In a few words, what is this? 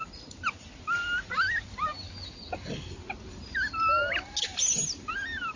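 monkey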